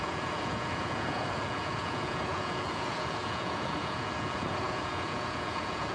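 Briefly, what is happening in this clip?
Sur-Ron X electric dirt bike's motor and drivetrain whining.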